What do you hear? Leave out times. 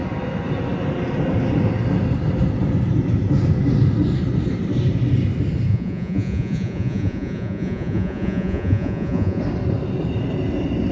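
Double-stack intermodal container train's well cars rolling past.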